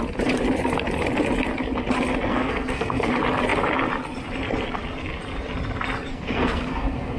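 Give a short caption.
Mountain bike rolling down a rough dirt and gravel track: steady tyre noise over the stones, with frequent knocks and rattles from the bike as it hits bumps.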